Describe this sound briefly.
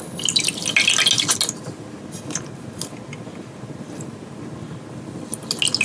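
A block of floral foam squeezed and crushed between fingers, crunching in four short bursts of crisp crackling with single small clicks between; the first and last bursts are the loudest.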